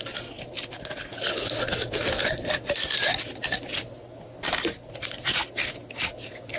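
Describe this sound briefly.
Glossy slime being kneaded and pressed by hand, making a fast, irregular run of sticky clicks, crackles and small pops.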